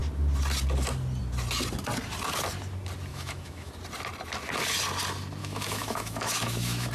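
Paper and cardstock being handled: irregular rustling and crinkling, with light taps, as journal pages and a folded card are opened and turned.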